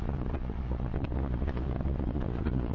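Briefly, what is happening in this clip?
Steady wind buffeting the microphone over the road noise of a car travelling at highway speed.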